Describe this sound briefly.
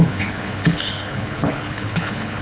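Large kitchen knife chopping celery on a thick wooden chopping block.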